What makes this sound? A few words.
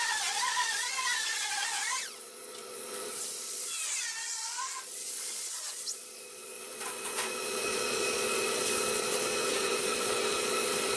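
air tool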